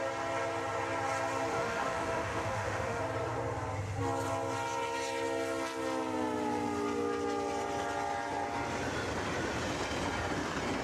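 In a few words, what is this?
train horn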